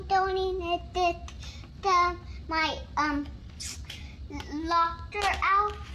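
A young boy singing to himself in short, high-pitched phrases, some notes held on one pitch.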